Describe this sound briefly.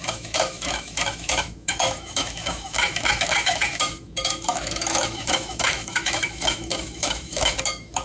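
Metal balloon whisk rapidly clicking and scraping against the sides of a glass bowl as it beats a thick cream-cheese mixture.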